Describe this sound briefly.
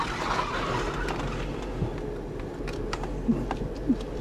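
A 4x4's engine running at low speed as it crawls over a muddy, rutted trail, heard from inside the cab. Scattered knocks and rattles come from the body and suspension jolting over the ruts.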